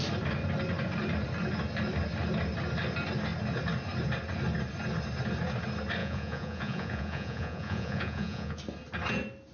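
Steel revolving cylinder and breech screw of a home-built Puckle gun being worked by hand after a misfire: a steady metallic rattling and grinding of the threads and cylinder block, with small clicks throughout and one sharp clunk near the end.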